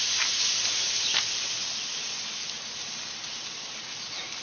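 Whole chicken sizzling on the hot cooking grate of a Weber Smokey Mountain smoker burning lump charcoal: a steady hiss that slowly fades, with a few faint ticks.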